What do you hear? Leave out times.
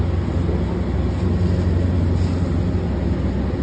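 Steady low mechanical hum of commercial kitchen equipment.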